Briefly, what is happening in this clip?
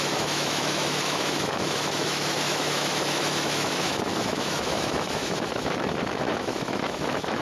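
Tow boat's engine running steadily under way, with water rushing in its wake and wind buffeting the microphone.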